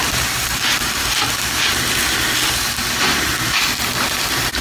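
A silicone spatula scraping and sliding pita dough around a hot, oiled electric griddle plate: about five short scrapes, the loudest near the end, over a faint sizzle.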